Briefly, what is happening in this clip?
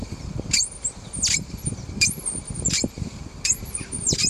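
Bow drill in use.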